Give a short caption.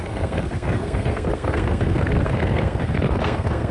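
Wind buffeting the microphone of a 50cc moped riding along at road speed, in uneven gusts, with the scooter's running and road noise underneath.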